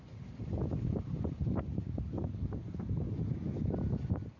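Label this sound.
thunder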